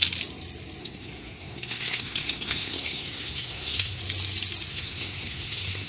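Water from a hose jetting into a small 3D-printed cross-flow hydro turbine and splashing off it: a steady hissing rush that drops off briefly about a second in, then picks up again.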